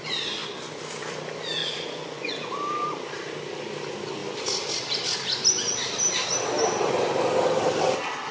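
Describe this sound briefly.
Outdoor animal calls.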